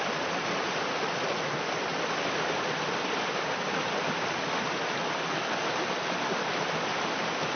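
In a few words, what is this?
running water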